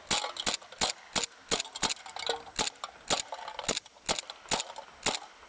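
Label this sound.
airsoft pistol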